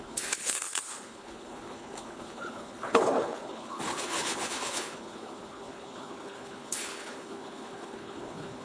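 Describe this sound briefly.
MIG welder laying spot welds on thin steel body panel.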